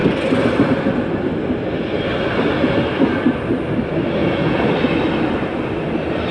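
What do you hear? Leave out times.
DB Intercity passenger coaches rolling past close by on a curved track: a steady wheel-on-rail rumble with an occasional click of wheels over rail joints.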